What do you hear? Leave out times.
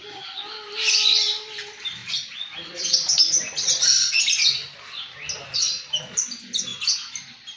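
A flock of lovebirds chattering with rapid, high-pitched chirps and squeaks, almost without pause.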